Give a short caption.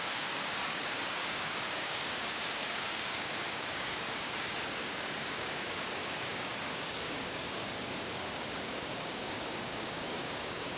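Waterfall rushing.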